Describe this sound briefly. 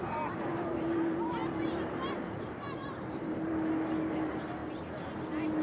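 Outdoor sports-field ambience.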